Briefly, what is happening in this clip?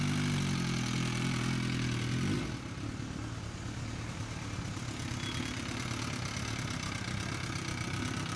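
Kawasaki GPz1100's air-cooled inline-four running through a Kerker four-into-one exhaust.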